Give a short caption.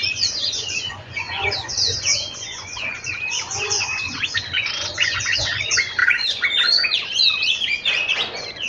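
A group of small songbirds chirping and singing without a break, many quick high calls overlapping one another.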